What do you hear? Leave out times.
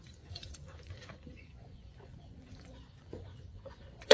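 Wet material being poured and tipped from a plastic bowl into the plastic beds of toy dump trucks.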